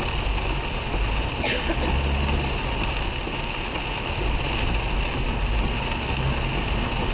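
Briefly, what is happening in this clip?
Heavy rain and wind on a moving car, heard from inside the cabin: a steady rush of rain on the roof and windshield over tyre hiss on the flooded road, with a low rumble that swells in gusts. A few sharp ticks come through.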